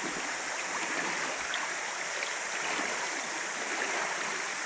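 Shallow river flowing over stones: a steady, even rush of water.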